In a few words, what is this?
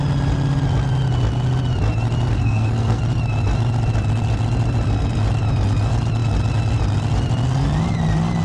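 tractor engine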